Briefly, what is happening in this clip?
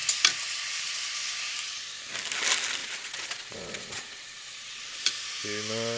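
Mushrooms, onions and frozen diced peppers frying in hot fat in a pan: a steady sizzle.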